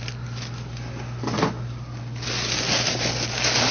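Packaging rustling and crinkling as items are handled and pulled out of a shipping box. It is faint with a few light knocks at first, then turns into a steady, somewhat louder crinkling about halfway through.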